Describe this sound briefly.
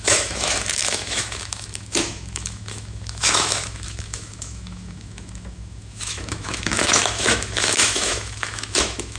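Hands squeezing and kneading glittery slime mixed with small beads.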